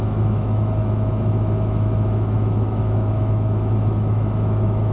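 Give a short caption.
Steady engine and airflow drone inside the cabin of an Airbus A330-300 in flight, powered by Rolls-Royce Trent 700 turbofans.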